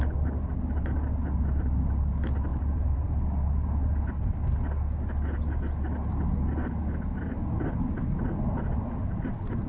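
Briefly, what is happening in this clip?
Street ambience: a steady low rumble of road traffic mixed with wind on the phone's microphone.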